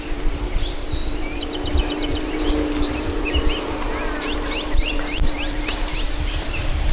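Wild birds singing outdoors: a quick trill of about eight notes, then a run of short slurred chirps. Under them run a steady low hum and an uneven low rumble, with a single sharp click about five seconds in.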